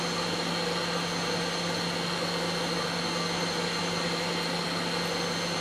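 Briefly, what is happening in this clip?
Hot air rework station blowing at 350 °C and 20% airflow while heating a circuit-board chip to melt its solder.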